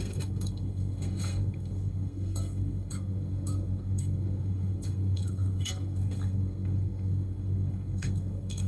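Metal spoon clinking and scraping on a plate while eating rice: a scatter of short, light clicks, with one sharper clink about five and a half seconds in. A steady low hum runs underneath.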